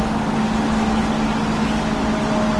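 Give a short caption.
Steady machine hum with a constant low tone, unchanging in level.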